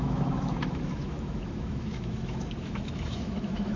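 A man chewing a bite of burger with faint mouth clicks, over the steady low rumble of a car cabin.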